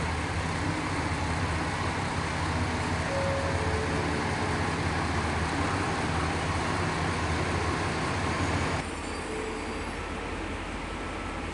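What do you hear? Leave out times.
Diesel railcar's engine idling with a steady low hum while the train stands at the platform.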